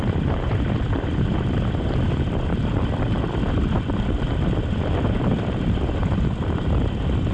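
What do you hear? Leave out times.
Harley-Davidson Sportster Forty-Eight's air-cooled V-twin running steadily under way, mixed with wind and road noise, heard from a camera on the rider's chest.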